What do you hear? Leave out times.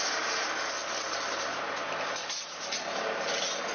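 Steady hum of factory machinery.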